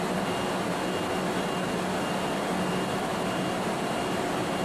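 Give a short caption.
EF64 1000-series electric locomotives standing with their cooling blowers running.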